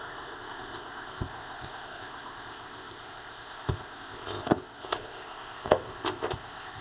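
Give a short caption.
Glass beer bottles and their cardboard case being handled: a handful of short knocks and taps.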